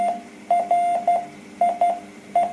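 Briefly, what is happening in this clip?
Morse code from an amateur radio transceiver in CW mode: a single steady mid-pitched tone keyed on and off into dots and dashes, sending continuously.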